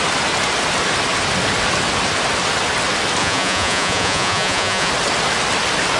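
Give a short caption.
Steady, even rain.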